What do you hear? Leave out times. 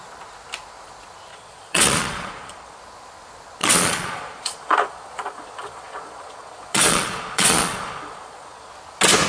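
Pneumatic nail gun driving nails through rough-sawn wooden siding boards: about eight sharp single shots, several in quick pairs, with lighter knocks between them as boards are fitted.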